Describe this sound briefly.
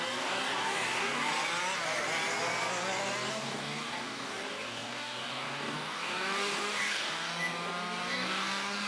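Several fuel-engined radio-controlled race cars running on the track, their small engines overlapping in high notes that rise and fall as they accelerate and ease off.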